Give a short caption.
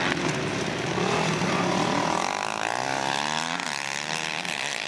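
Several motocross bike engines revving hard and racing past. Their pitch swings up and down with each throttle change through the corners, the revs overlapping throughout.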